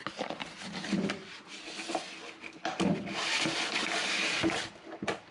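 Cardboard packaging being handled: a carton opened and an inner cardboard box slid out with rubbing and scraping, then set down on a table, with several sharp knocks along the way.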